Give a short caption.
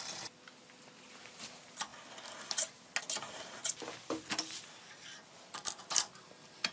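Workshop handling sounds as a motorcycle tyre is worked onto a spoked rim.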